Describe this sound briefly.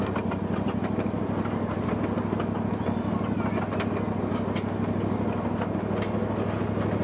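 Miniature train's engine running steadily, with scattered sharp clicks over the drone.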